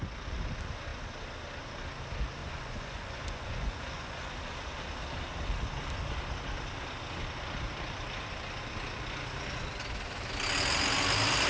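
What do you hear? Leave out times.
Road traffic passing on a wet street.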